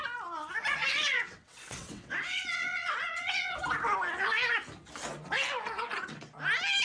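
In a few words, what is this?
cat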